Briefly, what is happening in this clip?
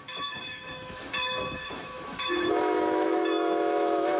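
Ex-Great Western 2-10-0 steam locomotive No. 90 with its bell ringing steadily and its steam whistle sounding four blasts, the last one long.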